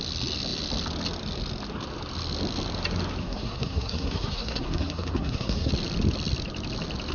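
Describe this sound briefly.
Boat engine running steadily at trolling speed, with wind buffeting the microphone and wash off the stern.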